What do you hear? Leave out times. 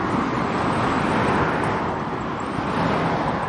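Street traffic.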